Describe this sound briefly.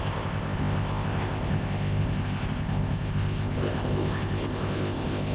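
Boeing 737-400's CFM56-3 turbofan engines running at taxi power as the jet rolls past and away, a steady jet whine over a rumble.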